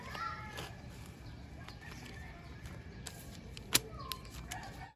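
Softened banana leaves rustling as they are handled and laid flat on a table, with a sharp click about four seconds in and a few short chirps in the background.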